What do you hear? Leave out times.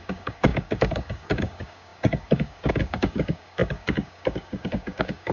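Typing on a computer keyboard.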